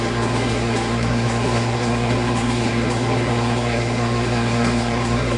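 Lovol 504 tractor's 50-horsepower diesel engine running steadily under load while pulling a rear-mounted implement through the soil, a constant low drone.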